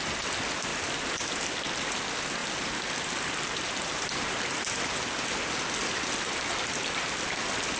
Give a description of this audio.
Into the small Vix village, rain is falling hardly. During an hiking, we are waiting since two hours this constant and strong rain stops. We are protected in a old providential wash-house.